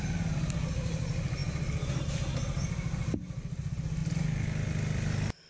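Motorcycle engine running steadily at low speed, heard from the rider's seat. The sound cuts off suddenly near the end.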